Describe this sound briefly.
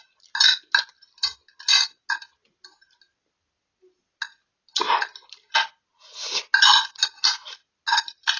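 Close-up mouth sounds of eating instant noodles: wet chewing clicks and smacks and short slurps, with now and then a metal fork scraping and clinking on a ceramic plate.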